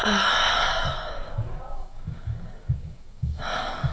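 A woman's long, weary sigh out through the mouth, lasting about a second, with a second breath shortly before the end. Soft low bumps sound underneath.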